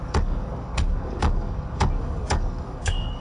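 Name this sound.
cleaver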